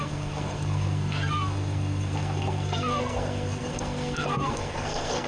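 Gulls calling: a string of short mewing cries, each sliding downward in pitch, over a faint low steady hum.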